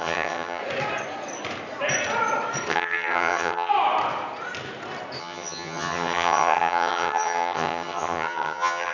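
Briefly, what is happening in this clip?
A basketball game in a gym: a ball bouncing on the hardwood, short high sneaker squeaks, and players and spectators shouting in bursts, echoing around the hall.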